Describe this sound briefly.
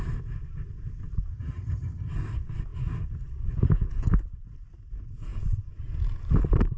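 Low, gusty wind noise on a body-worn action camera's microphone, with scrapes, rustles and knocks of gloves, clothing, snow and snowboard binding straps as the rider sits on the snow strapping in. A few sharper knocks stand out.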